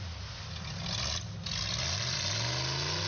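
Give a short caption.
An off-road vehicle's engine runs hard at high, steady revs.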